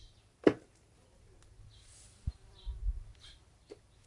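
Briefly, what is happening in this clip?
MUSASHI WE-700 corded electric weeding vibrator buzzing steadily as its vibrating fork blade works into the soil around a weed, the pitch sagging briefly several times.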